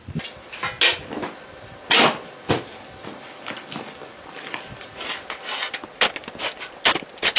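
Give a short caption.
A steel shovel scraping and scooping gravelly, rocky dirt.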